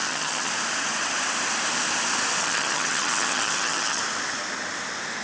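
Water of a large tiered fountain splashing and falling over its basins, a steady rush that grows slightly fainter near the end.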